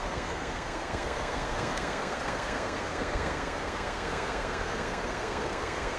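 Steady outdoor background noise: an even rush with no distinct events.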